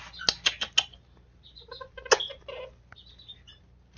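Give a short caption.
Serama bantam chickens clucking, with scattered clicks and rustles.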